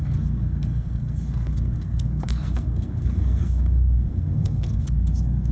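Plastic card-binder pages and sleeves handled and turned by hand: scattered light clicks and crinkles over a steady low rumble.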